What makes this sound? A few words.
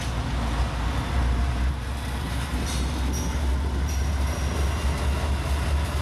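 freight train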